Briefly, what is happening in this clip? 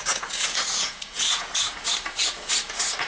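Handling noise from an aluminium flashlight being opened and loaded with two rechargeable cells: scattered clicks, knocks and rattles of the metal cells, the tail cap and a plastic cell tube on a wooden table.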